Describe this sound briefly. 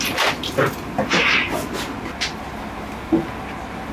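Stacks of paper flower-pressing sheets being handled.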